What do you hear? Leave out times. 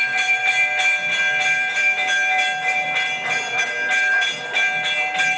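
Temple bells ringing rapidly and continuously, their quick regular strokes blending into a steady, many-toned ringing.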